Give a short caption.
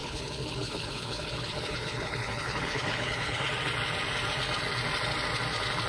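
Hot-spring geyser spouting steam and boiling water.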